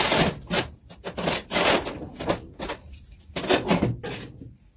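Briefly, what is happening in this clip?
Irregular clattering, knocks and scrapes as sheet-metal panels and hand tools are handled and worked on a workbench.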